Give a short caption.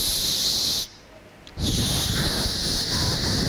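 A boy imitates a plane's engine starting by blowing a loud hiss into a headset microphone held to his mouth. It comes in three long bursts with short breaks between.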